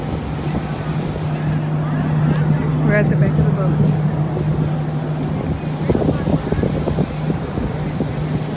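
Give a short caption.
Steady low hum of a cruise ship's machinery on an open deck, with wind noise on the microphone and indistinct voices in the background.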